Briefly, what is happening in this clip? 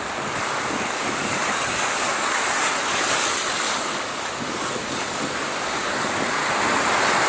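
Sea surf washing against a rocky shore.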